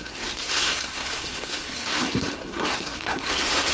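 Papers being handled and rummaged through, crinkling and rustling in irregular spurts in a small room.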